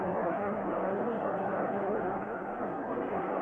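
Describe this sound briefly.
A huge stadium crowd cheering in one continuous, unbroken roar, heard dull and muffled through an old film soundtrack.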